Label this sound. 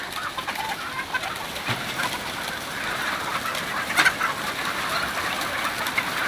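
chicken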